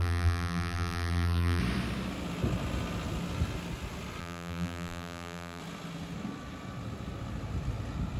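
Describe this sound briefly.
Sonalika tractor's diesel engine running steadily under load as it pulls a loaded grain trolley, heard loud and close with a deep, even hum.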